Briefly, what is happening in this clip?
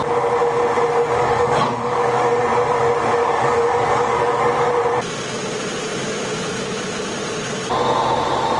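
Steady jet-engine and airflow noise inside the cockpit of a Su-25 attack jet in flight: a loud rushing roar with a held whine, its level and tone shifting abruptly several times.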